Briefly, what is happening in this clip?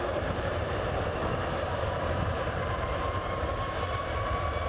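Airbus A330-300's twin Rolls-Royce Trent 700 turbofan engines spooling up to takeoff thrust.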